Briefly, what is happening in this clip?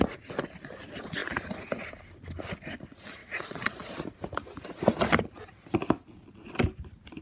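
A cardboard smartphone box and its paper packaging being handled and opened by hand: scattered light knocks and clicks with scraping and rustling of cardboard and paper.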